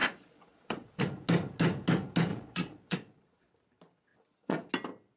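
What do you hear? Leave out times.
Hammer blows on a punch, driving out the pin that holds the screw in a York 100 vice. A couple of single blows.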